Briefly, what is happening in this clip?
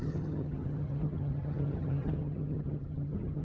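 Steady low drone of a car ferry's engines under way, with wind on the microphone and passengers' voices.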